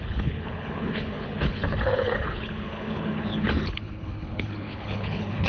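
Stand-up paddleboard paddle strokes through calm sea water, a sharp splash or knock about every two seconds over a steady rushing noise.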